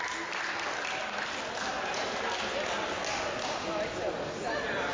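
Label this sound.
whistle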